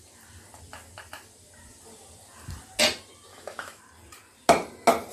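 Soft cooked chana dal poured from a steel pot into a stainless steel mesh strainer, with light scraping clicks, then the metal vessels clanking: once about two and a half seconds in and three times in quick succession near the end.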